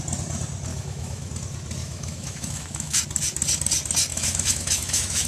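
Hand-held trigger spray bottle squirting water, a quick run of short hissing sprays at about three a second starting about halfway in, washing down wet brown latex paint. A steady low hum runs underneath.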